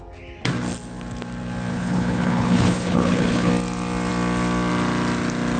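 Vibratory submersible water pump ('bomba sapo') switched on about a second in: a loud, steady electric buzz, with water splashing as it drives a spray out of the riser pipe. It is pumping strongly after repair.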